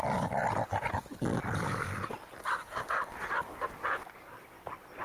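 Dogs play-fighting, growling and panting in a tussle for the first two seconds or so. Then it goes quieter, with light, regular footsteps on the dirt track.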